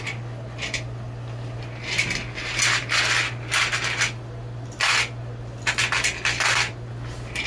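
Short, irregular rustles and scrapes of boiled spiral macaroni being stirred by hand on a plate, coming in clusters, over a steady low hum.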